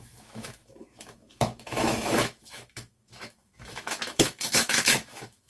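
A cardboard shipping box being opened by hand: packing tape tearing and cardboard scraping and rustling in irregular bursts, busiest near the end.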